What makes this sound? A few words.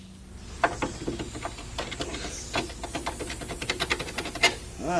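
ratchet wrench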